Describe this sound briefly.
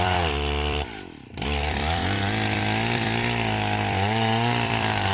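Large Stihl chainsaw crosscutting a big pine log.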